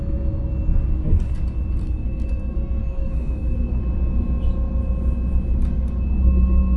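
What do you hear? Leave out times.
Inside the cabin of a LiAZ-5292.65 diesel city bus under way: a steady low rumble of engine and road with faint whining tones above it, and a few short rattles of the body and fittings.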